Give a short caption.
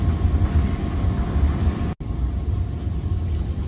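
Jacuzzi jets running: water and air churning and bubbling with a steady low rumble.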